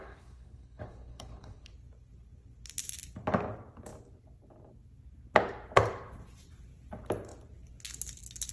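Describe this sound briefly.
Bubbles of a silicone pop-it board being pressed one at a time, each giving a short, sharp pop, at irregular intervals.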